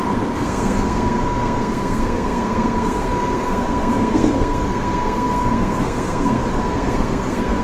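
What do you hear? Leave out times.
Tobu 9050 series electric train running at steady speed: a continuous rumble of wheels on rail with a steady, even-pitched whine over it.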